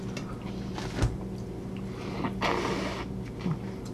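Dinner-table noises: a few light clicks and a knock of cutlery and plates, then a breathy, hissy rustle lasting about a second, around two to three seconds in, over a steady low hum.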